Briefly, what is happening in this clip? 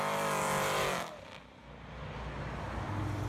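A run of cars accelerating hard past one after another, their engines revving up through the gears, the pitch climbing and dropping back at each shift.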